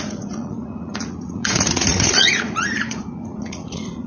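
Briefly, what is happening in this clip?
Pet budgerigars at the seed cup: quick clicking and rattling of beaks on seed and cage.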